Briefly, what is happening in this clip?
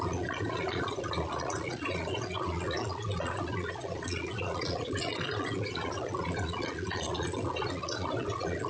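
Small shallow creek trickling over stones, a steady gentle water noise with scattered short splashes.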